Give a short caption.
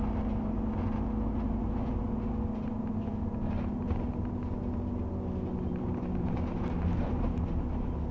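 Interior of a 2009 Scania Omnicity single-deck bus under way: the diesel engine and drivetrain run with a steady rumble.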